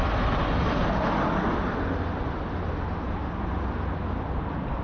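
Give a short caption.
Cars passing on a street one after another, their tyre and engine noise growing louder and fading as each goes by, over a low rumble.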